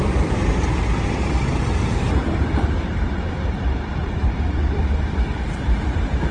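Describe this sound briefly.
Outdoor street noise: a steady wash of road traffic with a low rumble.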